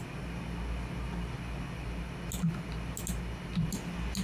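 Scattered sharp clicks from computer controls being worked, about six in all, two close together about three seconds in, over a faint steady low hum.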